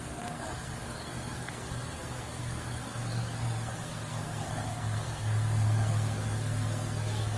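A steady low hum over faint room noise, swelling a little about five seconds in.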